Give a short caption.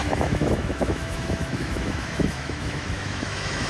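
Road traffic and running truck and fire-engine engines at a roadside, a steady low rumble.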